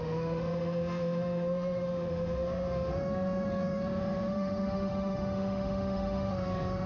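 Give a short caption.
The brushless motors and propellers of an iFlight Chimera 7 FPV quadcopter whine steadily at fast cruise, heard through its onboard GoPro. Their pitch wavers slightly up and down with throttle, over a rush of wind on the microphone.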